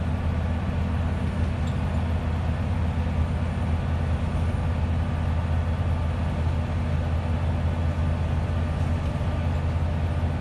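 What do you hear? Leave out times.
Wright Solar-bodied Scania single-deck bus heard from inside the saloon while under way: the engine and drivetrain run with a steady low drone and a held whine over road noise.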